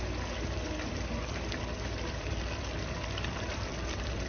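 Tomato-and-yogurt curry gravy boiling in a pan: a steady bubbling hiss with small pops now and then.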